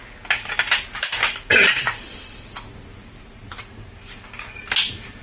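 Light plastic clicks and taps from a tinted helmet visor and its Pinlock anti-fog insert being handled and pressed into place: several separate clicks, the loudest about one and a half seconds in and another about five seconds in.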